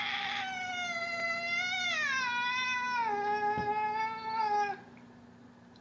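A domestic cat giving one long, drawn-out meow of about five seconds: it holds a steady pitch, drops a little about two seconds in, then cuts off.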